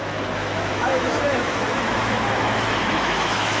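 Busy city street traffic: cars on the road with a steady low engine hum under the general noise of the street.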